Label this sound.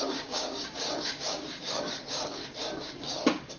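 spatula stirring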